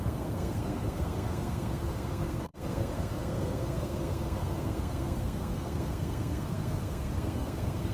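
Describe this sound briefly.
A loud, steady low rumble with droning tones, recorded on a phone at night; the recorder takes it for strange noise coming from the sky.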